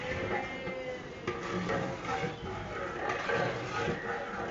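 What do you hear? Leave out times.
Metal cookware clinking and knocking now and then, a dozen or so sharp clinks, over the low sizzle of oil and rice in a large aluminium biryani pot on a wood fire.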